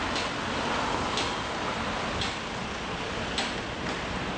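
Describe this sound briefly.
Construction-site din of steady traffic-like rumble and hiss.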